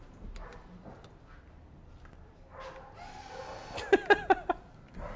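Suzuki Jimny's headlight washer jet spraying water onto the headlight: a hiss lasting about a second, roughly three seconds in, followed by laughter.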